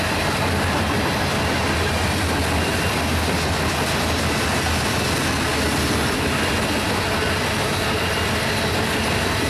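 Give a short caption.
Loaded coal hopper cars rolling past on the rails, a steady, even noise of steel wheels on track.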